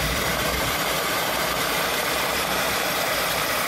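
A stream of water pouring into a plastic dehumidifier reservoir, a faint steady hiss.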